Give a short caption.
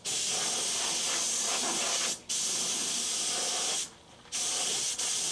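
Gravity-feed air spray gun spraying onto a truck door: a steady hiss in four long passes, cut off briefly each time the trigger is released.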